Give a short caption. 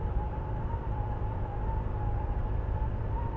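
Yamaha NMax 155 scooter riding at cruising speed: a steady low rumble of engine and wind, with a steady high whine that wavers slightly in pitch.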